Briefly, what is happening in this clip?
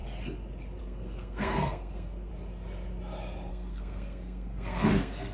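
A man breathing hard and sharply while lifting dumbbells: four short forceful breaths.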